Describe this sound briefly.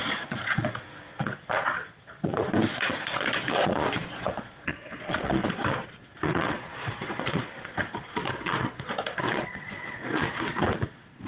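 Cardboard box and packaging being handled and opened: cardboard scraping and rustling, with plastic crinkling and sharp knocks and clicks, in irregular bursts with short pauses.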